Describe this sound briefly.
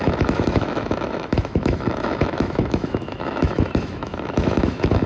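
Fireworks display.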